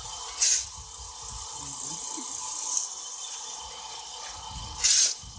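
Sand sifting through the round mesh screen of a homemade sand sieve: a steady hiss over a low rumble, with two short, louder rushes, about half a second in and near the end.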